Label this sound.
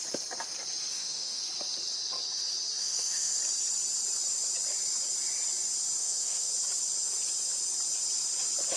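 insects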